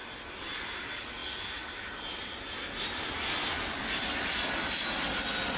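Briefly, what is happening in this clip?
Car travelling at motorway speed.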